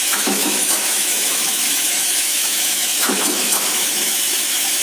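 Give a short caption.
Automated metalworking machines in three short runs.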